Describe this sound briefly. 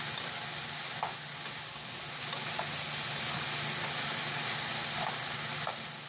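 Diced vegetables sizzling in hot oil in a stainless steel saucepan as they are stir-fried with a wooden spoon, with a few light knocks of the spoon against the pot.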